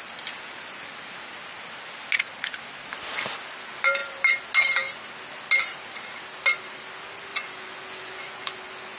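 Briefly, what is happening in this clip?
Steady, high-pitched chorus of insects buzzing, with scattered light clicks and knocks.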